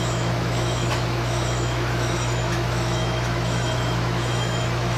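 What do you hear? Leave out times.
Steady low electrical hum of a parked passenger train car's onboard equipment.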